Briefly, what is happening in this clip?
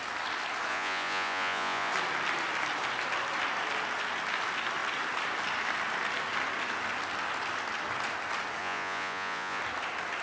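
Audience applauding.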